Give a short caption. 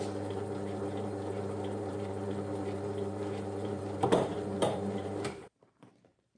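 Small benchtop metal lathe running with a steel rod spinning in its three-jaw chuck.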